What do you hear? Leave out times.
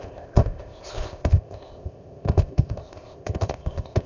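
Typing on a computer keyboard.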